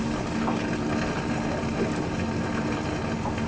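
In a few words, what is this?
boat motor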